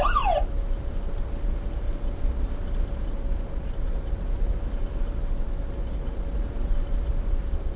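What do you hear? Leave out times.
Police siren yelping.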